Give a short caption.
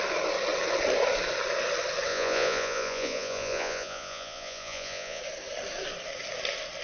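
Vegetables and spices frying in oil in a pressure cooker, a steady gentle sizzle.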